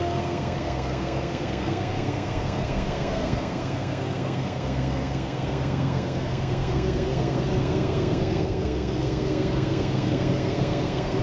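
John Deere 4075R compact tractor's diesel engine running steadily under load while driving a 10-foot RhinoAg TS10 flex-wing mower through grass, heard from inside the cab.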